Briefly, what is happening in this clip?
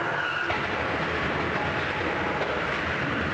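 Combat robots running in an arena.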